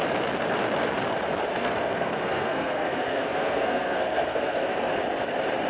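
Steady roar of a jump plane in flight with its side door open: engine noise and rushing slipstream wind through the doorway, loud and unbroken.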